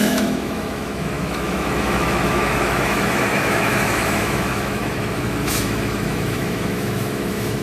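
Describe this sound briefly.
A motor running steadily with an even hum, and scattered sharp clicks and clanks of hand tools on a car's front suspension.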